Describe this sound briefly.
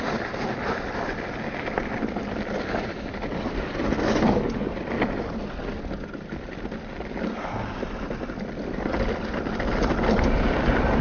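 A vehicle in motion with wind rumbling on the microphone.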